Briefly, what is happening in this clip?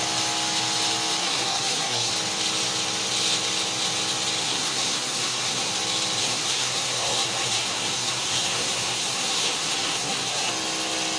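Homemade CNC milling machine cutting a clamped plate under flood coolant: the spindle and end mill run with a steady whine of several tones over a hiss of cutting and coolant spray.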